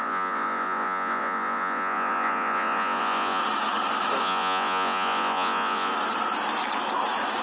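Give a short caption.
Steady background noise of a night-time phone recording beside a stopped SUV, plausibly its engine idling.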